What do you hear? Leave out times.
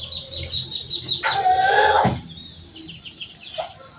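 Chickens clucking.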